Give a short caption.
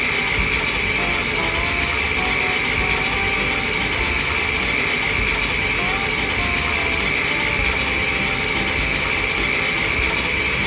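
Steady hiss with a constant high-pitched whine running unchanged.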